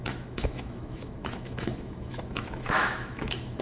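A deck of tarot cards being shuffled by hand: a run of soft, quick card clicks, with one sharp, louder click about three seconds in.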